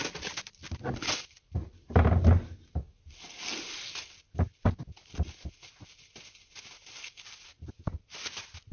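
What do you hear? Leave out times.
Irregular rustling and crinkling, with a few dull thumps, of something being handled close to the microphone.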